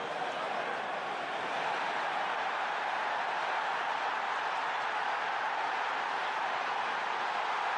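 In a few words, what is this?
crowd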